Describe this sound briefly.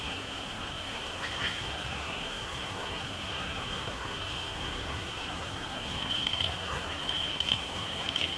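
Outdoor bush ambience of a creek.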